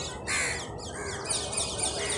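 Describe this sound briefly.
Many birds chirping and calling over a steady low background din.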